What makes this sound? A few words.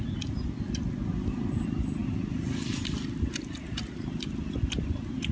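foil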